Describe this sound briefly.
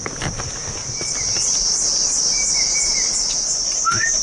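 Steady high-pitched buzz of insects in the forest.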